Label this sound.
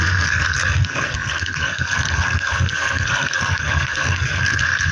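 fishing reel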